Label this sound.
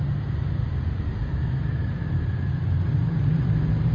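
traffic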